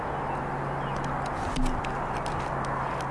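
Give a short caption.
Steady rush of distant road traffic.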